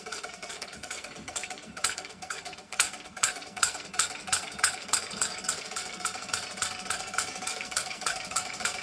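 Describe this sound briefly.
Small kerosene-fuelled four-stroke hot-bulb model engine running.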